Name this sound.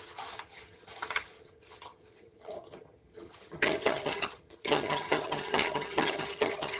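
sewing machine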